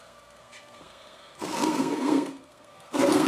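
Rectangular mold box being slid and turned on a workbench, scraping across the bench top twice, each scrape about a second long, after a quiet start.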